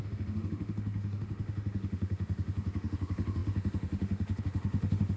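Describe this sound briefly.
Yamaha R15 single-cylinder motorcycle engine with a changed, loud aftermarket exhaust, running at low revs with an even pulsing beat as the bike rolls slowly.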